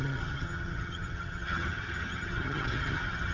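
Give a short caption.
Drift car's engine heard from inside the cabin, its revs climbing and falling again and again as the car is driven sideways through a run.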